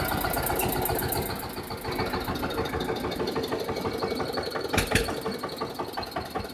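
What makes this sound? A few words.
tractor engine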